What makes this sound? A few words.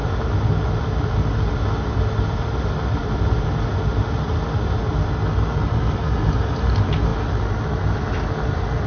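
room noise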